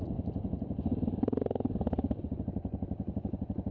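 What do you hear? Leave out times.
2009 Honda CRF230L's single-cylinder four-stroke engine running steadily as the dual-sport motorcycle rides a rough dirt trail.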